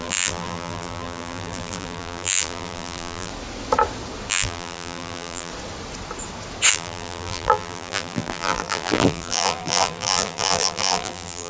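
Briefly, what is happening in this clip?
Several short hisses of an aerosol solvent cleaner sprayed onto steel nuts and bolts.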